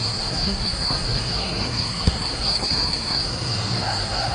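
A steady high-pitched insect trill, pulsing slightly, with a couple of light clicks and one thump a little over two seconds in.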